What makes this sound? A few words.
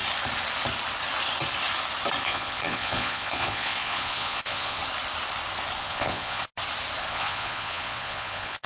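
frying food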